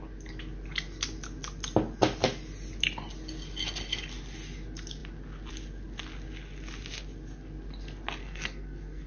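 A person biting and chewing crusty bread, with a few louder crunches about one and a half seconds in and softer chewing clicks after.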